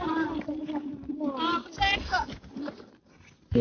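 People's voices talking at a moderate level, with a short pause and then a louder voice starting near the end.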